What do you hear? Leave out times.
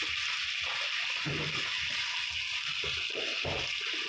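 Striploin steak pieces sizzling in hot oil in a frying pan.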